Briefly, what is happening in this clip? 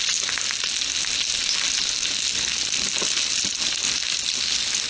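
Bacon-wrapped sausages frying on a hot pan: a steady high sizzle of rendering bacon fat, with scattered small pops and crackles.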